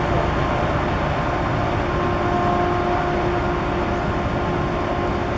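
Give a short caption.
Steady low rumble of a large cable-laying ship passing close by under power, its engines and wake churning, with faint machinery hums coming and going.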